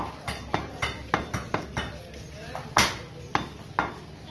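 Butcher's cleaver chopping beef on a wooden chopping block: a fast run of sharp chops, about four or five a second, some with a short metallic ring. After a pause comes the loudest blow about three seconds in, then two more chops.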